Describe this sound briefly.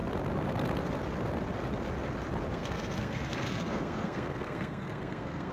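Wind buffeting the microphone on a moving motorcycle: a steady rush with the bike's running noise underneath.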